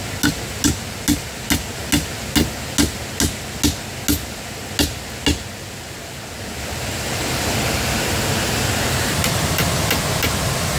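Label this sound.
tool strikes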